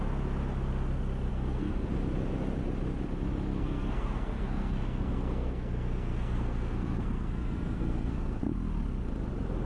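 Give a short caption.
BMW R nineT's boxer-twin engine running steadily at road speed, heard from the rider's mount, over a constant rush of wind and road noise.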